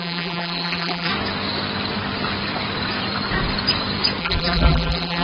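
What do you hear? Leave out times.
Bush ambience: insects buzzing in short spells and a few scattered bird calls, over a steady low hum.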